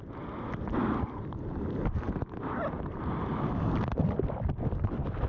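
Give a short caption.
Breaking waves and whitewater rushing and splashing close around an action camera, rising and falling in surges, with wind buffeting the microphone.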